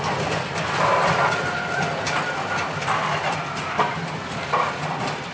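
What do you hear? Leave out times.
Freight train of covered cement tank wagons rolling past. The wheels clatter over rail joints.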